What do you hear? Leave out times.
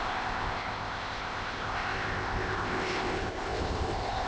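Jet aircraft engine noise: a loud, steady rushing sound.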